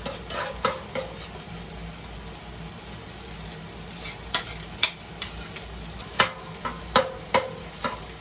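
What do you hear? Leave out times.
A metal spatula scraping and knocking against an electric grill pan as rice, meat and vegetables are stirred and fried, with steady sizzling underneath. The scrapes and clicks come at an irregular pace.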